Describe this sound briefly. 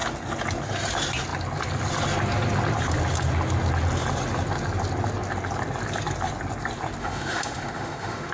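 Vegetable sauce boiling in a stainless-steel pot with a steady low bubbling, as fried meatballs are pushed off a metal plate into it with a metal spatula.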